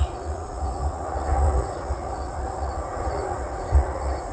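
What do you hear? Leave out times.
Outdoor morning ambience: insects trilling steadily at a high pitch, with short bird chirps scattered through it. Low thumps and bumps of handling noise on the phone's microphone come and go throughout.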